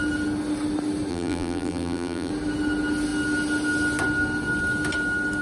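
Vertical injection molding machine running with a steady hum of its hydraulic pump, with a constant low tone and a higher whine. Two sharp clicks come about a second apart near the end.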